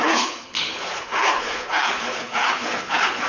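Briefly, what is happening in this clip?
Hand saw cutting through a plywood board in quick, even back-and-forth strokes.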